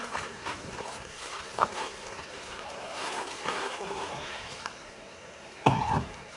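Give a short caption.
A steel wheel with a snow tire being handled and fitted onto a car's hub studs: scattered scrapes and knocks.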